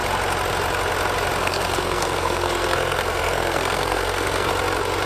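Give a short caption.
Fordson County crawler bulldozer's engine running steadily under load as the machine pushes soil with its dozer blade.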